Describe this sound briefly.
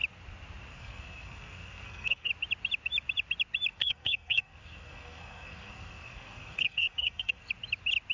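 Osprey calling.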